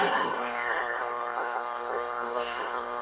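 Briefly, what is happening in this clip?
Steady electrical buzz with many evenly spaced overtones, the mains buzz of the sound system.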